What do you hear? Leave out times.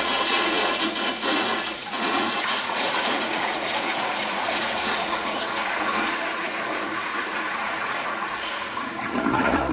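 Crane toilet flushed by a push-button flushometer valve.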